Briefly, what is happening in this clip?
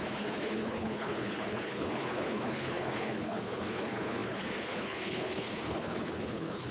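Dirt-track IMCA Hobby Stock race cars running hard past the fence, a loud, steady mix of several engines at the checkered flag.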